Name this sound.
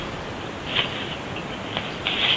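puppy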